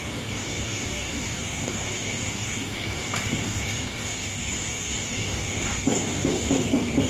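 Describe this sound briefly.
Steady chirring of night crickets, a high-pitched insect chorus.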